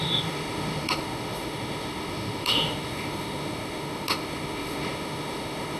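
Three sharp computer clicks, about one and a half seconds apart, over quiet room tone.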